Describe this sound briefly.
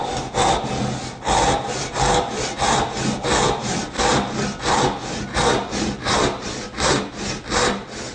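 Brass-backed hand saw rip-sawing the cheek of a tenon in a vise.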